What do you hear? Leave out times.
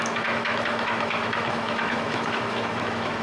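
Wire whisk clicking against the sides of a plastic mixing bowl while beating egg yolks with coconut milk and condensed milk into a liquid topping.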